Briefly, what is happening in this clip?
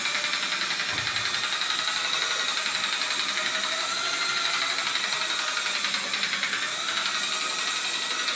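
Handheld drywall sander running steadily, its abrasive disc scrubbing a plastered wall: a constant motor whine over a high sanding hiss.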